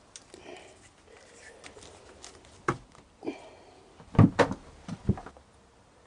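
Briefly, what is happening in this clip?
Scattered light clicks and knocks of hands working a rubber grip onto a motorcycle handlebar.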